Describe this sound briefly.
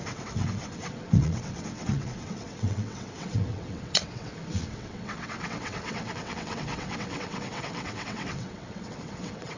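Colored pencil scratching on paper in many short strokes, faint.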